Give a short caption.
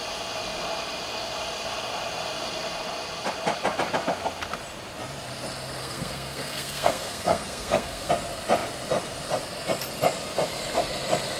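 15-inch gauge Pacific steam locomotive Hurricane (RH&DR No. 8): a steady hiss of steam.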